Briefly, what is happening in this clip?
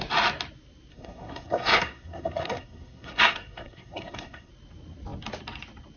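A series of short, soft rubbing and scraping strokes, made close to the microphone.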